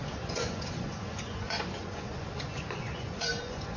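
A metal spoon clinking against a stainless steel curry bowl and plates: two sharp clinks about three seconds apart, the second ringing briefly, with a few lighter taps between.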